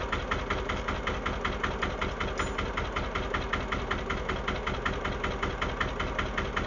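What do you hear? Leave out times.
The single-cylinder diesel engine of a 1954 Allgaier A111 tractor idling with a steady, even beat.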